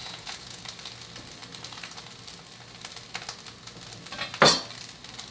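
Fried rice sizzling in a hot frying pan as it is stirred, with small scraping clicks throughout and one loud knock against the pan about four seconds in.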